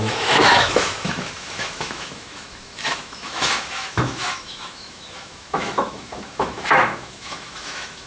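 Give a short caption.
Sawn ash boards being handled and stacked on a shelving rack: a series of separate wooden knocks and clunks at irregular intervals.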